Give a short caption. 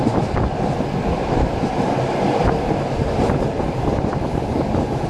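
Passenger train running at speed, heard from inside the carriage: a steady rumble of wheels on rails with frequent small knocks and clicks throughout.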